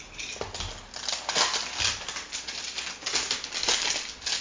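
Crinkling and rustling of plastic wrap and a cardboard trading-card box being handled, in a quick run of short, irregular crackles.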